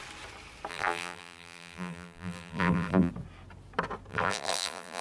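A metal pin and wooden outrigger parts knocking and clicking as the pin is pushed through the holes of the outrigger's wooden strut bracket. There is a sharp knock about a second in, a duller thump around three seconds, and a quick run of clicks near the end.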